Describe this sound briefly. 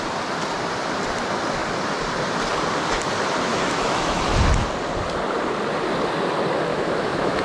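Mountain stream running over rocks and through shallow riffles: a steady rush of water.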